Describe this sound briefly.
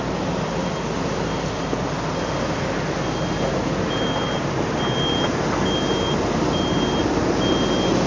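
Diesel engines of an excavator and dump trucks running, with a reversing alarm beeping in a steady repeating pattern.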